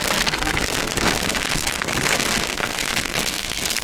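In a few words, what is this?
sponge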